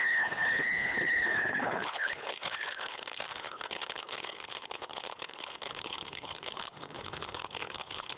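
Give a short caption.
Electric ducted fan of an FMS L-39 Albatros RC jet, heard from on board, whining steadily with a slightly wavering pitch.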